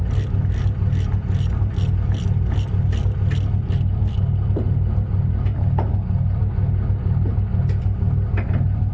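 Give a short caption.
Skid steer's diesel engine running steadily, with scattered metal clanks and scrapes as the machine is unloaded.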